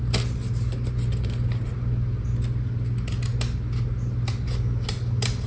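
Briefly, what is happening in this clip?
A waterslide decal sheet being cut out by hand: a scatter of small, irregular snips and clicks over a steady low hum.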